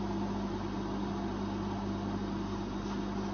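Electric motor of a bench polishing machine running steadily with its buffing wheel spinning, a constant even hum, as a gold-plated watch case is held to the wheel for polishing.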